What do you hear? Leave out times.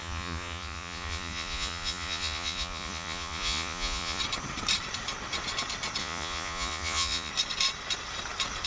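Coleman gasoline camp stove being lit. The flaring yellow priming flame rushes and sputters.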